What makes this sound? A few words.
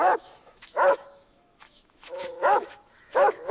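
dog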